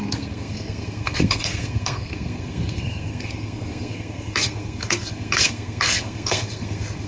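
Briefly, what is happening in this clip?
Spoon and fork clinking and scraping against a plate while a man eats rice.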